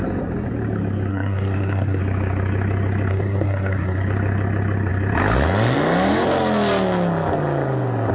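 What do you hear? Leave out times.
A 1995 Audi UrS6's 2.2-litre turbocharged inline-five, already warm, runs through a straight-pipe exhaust.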